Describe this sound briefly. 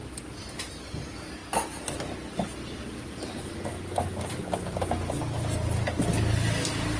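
Scattered light clicks and taps of small screws, a servo and a small screwdriver being handled while a steering servo is fitted to a miniature truck chassis.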